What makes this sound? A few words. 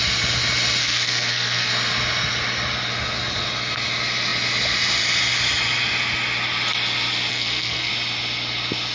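ambient noise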